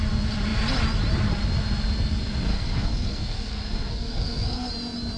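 Holybro X500 v2 quadcopter's four motors and propellers humming steadily as it hovers low during an autotune flight. The hum has a slightly wavering high whine, over a low rumble of wind on the microphone.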